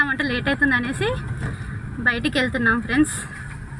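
A woman talking in two short stretches over the steady low rumble of a moving car, heard from inside the cabin.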